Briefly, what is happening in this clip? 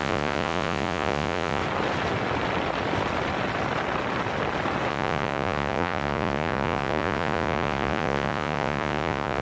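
DJI Phantom 4 quadcopter's motors and propellers running steadily in flight, heard from a camera mounted on the drone itself: an even, unbroken rushing noise with no change in level.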